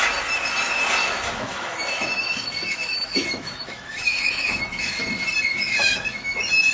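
High metallic squealing that comes and goes, with occasional knocks, as a crane lowers a curved steel Harvestore silo panel onto pallets on a flatbed trailer.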